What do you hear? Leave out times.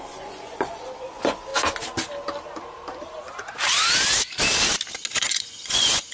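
Bosch cordless drill boring 5 mm holes through the guide holes of a drilling jig into a wooden board: several short loud bursts of drilling.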